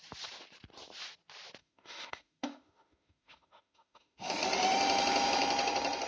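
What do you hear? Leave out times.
Pfaff 294 electric sewing machine stitching through fabric in stop-and-start runs.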